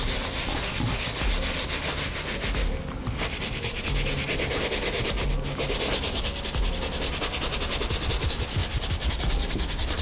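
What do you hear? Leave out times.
A brush wet with sneaker cleaning liquid scrubs the white leather upper of a Nike Air Force 1 in quick back-and-forth strokes, working up a lather.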